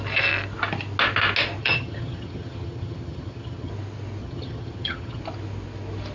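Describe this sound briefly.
China saucers and a small drinking glass clinking against each other and the countertop as they are handled and set down.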